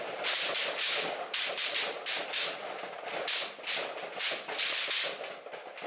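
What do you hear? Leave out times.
Rifle fire from many shooters along a firing line.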